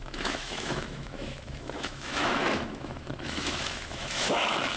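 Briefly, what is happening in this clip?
Foam-soaked bath sponges squeezed by gloved hands in sudsy water: wet squelching and crackling of foam as liquid is pressed out. It comes in several squeezes.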